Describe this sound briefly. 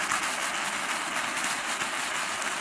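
Stovetop moka pot brewing coffee: a quiet trickle of coffee running from its spout.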